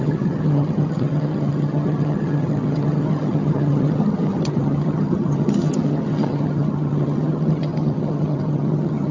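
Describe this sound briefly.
Steady low rumble of a car driving, heard from inside the cabin.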